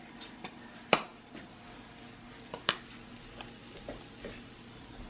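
Eggs frying in a pan on a gas stove with a steady sizzle. Several sharp knocks stand out over it, the loudest about half a second in and another about two and a half seconds in.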